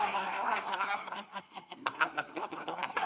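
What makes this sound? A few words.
laughter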